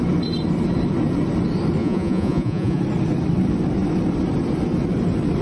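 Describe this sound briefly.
A steady, loud low roar with no rhythm or breaks.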